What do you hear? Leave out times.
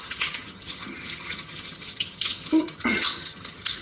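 Plastic packaging crinkling and rustling as a small parcel is slit open with a knife and a linear round rail bearing carriage is unwrapped, with scattered sharp clicks and taps.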